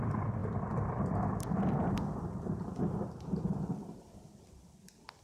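A long rumble of thunder, loud for the first few seconds and dying away about four seconds in, with rain and scattered raindrop ticks under it.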